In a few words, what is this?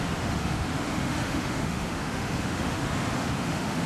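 ocean surf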